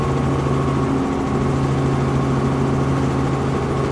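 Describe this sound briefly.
Robinson R44 helicopter heard inside the cabin in flight: the engine and rotor drone steadily with a constant low hum.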